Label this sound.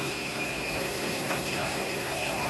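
vacuum cleaner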